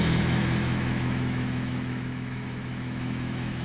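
Steady low machine hum made of several fixed tones, easing a little in level over the first two seconds.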